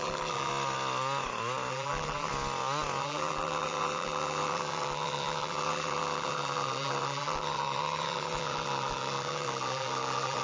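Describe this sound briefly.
Two-stroke chainsaw engine fitted with a CDI ignition, running hard for a long stretch with its pitch dipping and rising again and again.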